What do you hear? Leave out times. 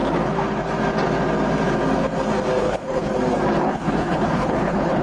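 Doosan DX55 mini excavator's diesel engine running steadily under load as its hydraulics work the arm and bucket while digging, with a few short knocks along the way.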